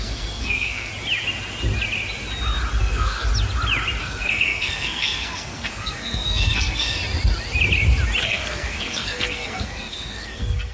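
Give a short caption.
Many songbirds singing and calling: a busy mix of short chirps, whistles and quick sweeping notes, over a low rumble.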